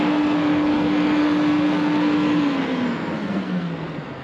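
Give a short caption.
Diesel engine of a 2001 Freightliner semi truck running at a steady speed under way.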